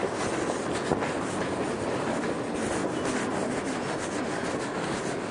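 Steady rumbling, rattling noise with a stream of faint clicks and taps while moving along a tiled airport terminal corridor, without speech.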